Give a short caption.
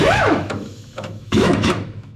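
Air impact wrench hammering in short bursts, about ten of them, as it runs the nuts off the bolster spring bolts of a truck's Hendrickson Haulmaax suspension.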